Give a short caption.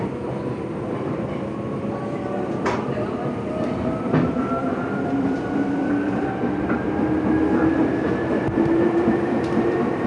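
Electric commuter train pulling away and gathering speed, heard from inside the carriage: the motor whine rises steadily in pitch over the running rumble of the cars. Occasional clicks come from the wheels.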